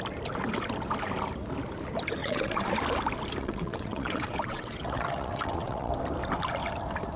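Double-bladed kayak paddle stroking through lake water, each blade dipping with a splash and water trickling off it, with a low steady rumble underneath.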